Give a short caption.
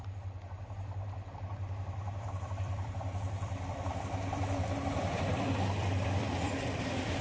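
Diesel locomotive approaching with a steady low engine drone.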